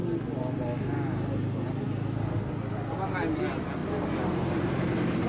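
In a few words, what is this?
vehicle engine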